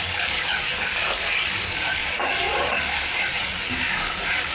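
Spiced onion-tomato masala frying in a kadhai, a spatula stirring through it with a faint sizzling crackle; two sharp clicks of the spatula against the pan about two and a half and three seconds in.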